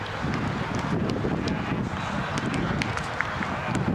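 Outdoor ambience dominated by wind buffeting the camera microphone, an unsteady low rumble, with faint voices and a few sharp ticks.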